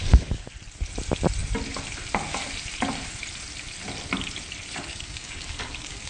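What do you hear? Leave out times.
Sliced onions sizzling in a nonstick frying pan as a wooden spatula stirs and scrapes them.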